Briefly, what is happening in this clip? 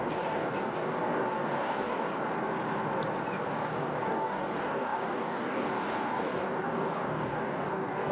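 A fishing boat's engine running steadily under way, with the rush of water along the hull and wind on the microphone.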